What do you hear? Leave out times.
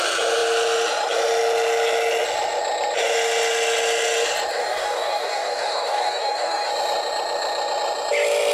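Electric motor whine and rattling from a radio-controlled dump truck as its mud-laden tipper bed raises and dumps its load, with steady tones that stop and start several times.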